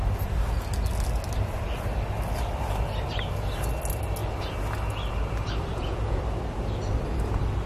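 Outdoor garden ambience: a steady low rumble under scattered short, high bird chirps, thickest in the middle stretch.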